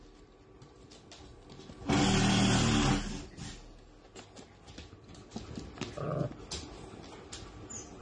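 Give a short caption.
A dog growling low in three bouts.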